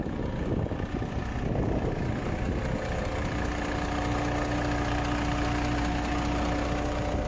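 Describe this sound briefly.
The MAN TGX 26.560 truck's straight-six diesel idling steadily.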